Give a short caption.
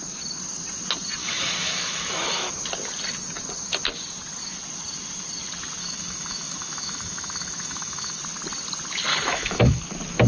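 Sounds of paddling and handling a plastic fishing kayak on calm water: a handful of brief paddle splashes and sharp knocks against the hull.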